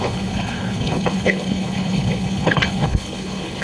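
Scattered light clicks and taps of a screwdriver blade and small faucet parts as rubber O-rings are pried off a faucet body, with a duller knock about three seconds in.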